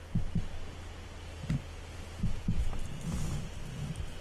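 A steady low electrical hum, with about six irregular, dull low thumps through it; the strongest comes near the end.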